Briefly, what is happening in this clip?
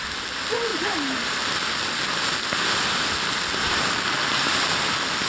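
Water hitting molten candle wax over a wood fire: a sudden loud rushing hiss as the water flash-boils and throws the burning wax up into a fireball.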